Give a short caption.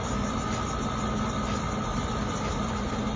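Oil burner running steadily while air is bled from its fuel pump after the oil tank ran dry: a steady motor hum with a faint high whine above it.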